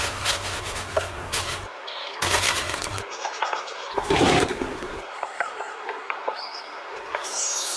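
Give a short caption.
Chimes ringing in a high cascading shimmer over a soft steady hiss, after a few short bursts of broader sound.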